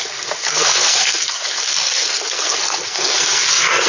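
River water rushing, with splashing from a hooked steelhead thrashing at the surface.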